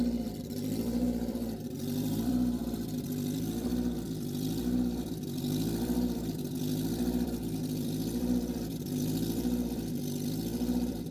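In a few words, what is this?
motorcycle engine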